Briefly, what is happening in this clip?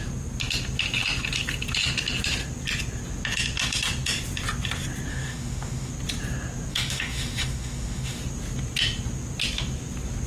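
Metal Allen key clicking and clinking against the bolt heads of a case saver cover on a Triumph Street Triple RS engine as the bolts are tightened by hand, in irregular clusters of sharp ticks.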